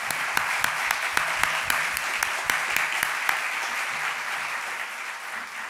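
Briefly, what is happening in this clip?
Audience applauding in a large hall.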